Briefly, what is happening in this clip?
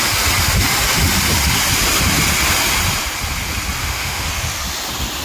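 Steady rushing hiss of a small waterfall cascading over a rock ledge into a pool.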